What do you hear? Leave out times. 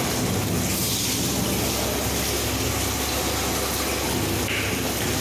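Tap water running steadily into a washbasin, a constant rushing with a low hum beneath it. The tap is left running while someone brushes his teeth.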